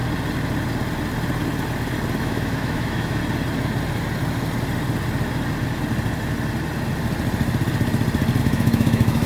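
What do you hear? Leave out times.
Rice combine harvester's engine running steadily.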